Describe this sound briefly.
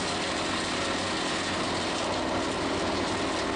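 Lippel Jacaré 700 forestry wood chipper, driven by its diesel engine, running steadily under load while chewing through fed tree branches, a continuous engine drone with dense crackling from the wood being chipped.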